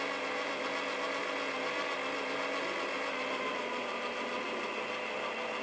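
Electric drill motor running steadily at constant speed, spinning a test pin in its chuck with a continuous even hum and whine. The pin is pressed sideways from behind to check the chuck's runout.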